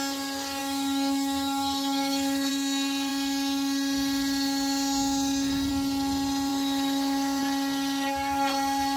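CNC router spindle running with a steady, unchanging whine. A rougher low rumble swells and fades around the middle.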